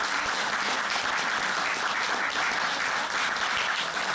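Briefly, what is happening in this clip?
A live band's last low chord ringing out and fading.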